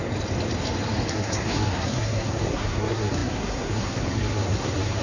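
Grated-potato kababs shallow-frying in hot oil in a pan, a steady sizzle that picks up shortly after the start, over a steady low hum.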